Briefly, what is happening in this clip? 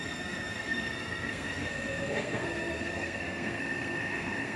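Taipei Metro C301 train with a retrofitted propulsion system pulling out of the station, with a steady rumble and high wheel squeal.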